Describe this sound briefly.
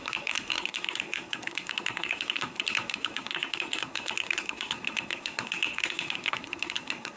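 Mechanical keyboard typing on a Geonworks Frog with JWICK Black full-nylon v2 linear switches, stems lubed, on an aluminium plate with no foam or dampening.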